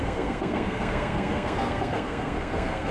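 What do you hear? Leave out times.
Hankyu 6300 series electric train running between stations, heard from inside the car.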